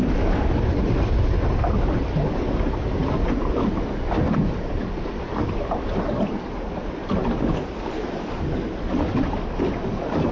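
Wind buffeting the microphone over water slapping against the hull of a small aluminium boat, with scattered small knocks.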